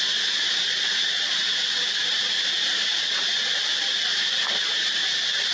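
Steady insect chorus: a constant, high-pitched drone that never breaks, with a few faint ticks.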